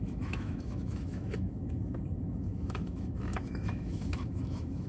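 Steady low rumble in a parked car's cabin, with scattered soft clicks and scrapes as food and its packaging are handled.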